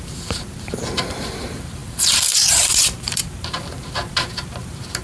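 Blue painter's tape being peeled off a telescope's metal front cover: one loud rip lasting under a second, about two seconds in, ending in a sharp click, with light handling clicks before and after.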